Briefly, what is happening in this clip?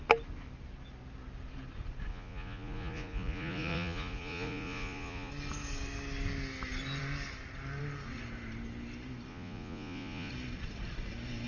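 Off-road race vehicle engine running at a distance, its pitch wavering up and down as it revs.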